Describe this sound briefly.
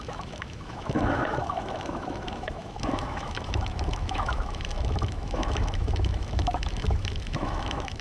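Water sloshing and bubbling around an underwater camera, heard muffled, with sharp clicks and splashy bursts now and then.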